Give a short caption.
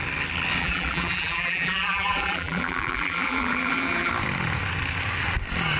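Motocross bike engine revving up and down repeatedly as it races over a dirt track, heard from on board the bike, with wind noise.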